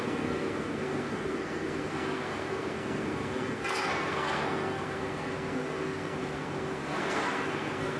Antoniusschacht, Zürich, Schweiz - Tunnelbau S-Bahn
Menzi Muck, Totale
1987
9 May, 16:36